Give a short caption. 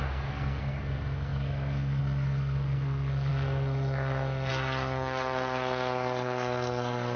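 GippsAero GA8 TC-320 Airvan's turbocharged Lycoming six-cylinder engine and propeller at full take-off power.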